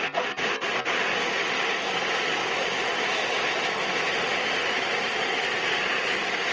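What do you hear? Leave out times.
Ground fountain firework spraying sparks with a steady, loud hiss.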